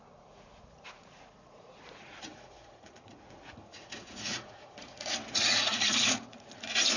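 A heavy bathtub being tipped and shifted over sand, scraping against the ground in three rough rasps in the second half; the middle one is the longest and loudest.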